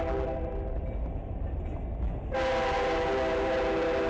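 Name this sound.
train horn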